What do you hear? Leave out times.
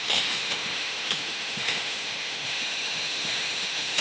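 Steady, high-pitched rainforest insect drone with irregular sharp clicks and taps over it, about fifteen in all.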